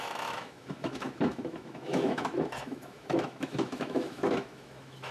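Scattered light knocks and taps, with a brief rustle at the start, as craft tools and supplies are handled and moved about while a long-arm stapler is fetched.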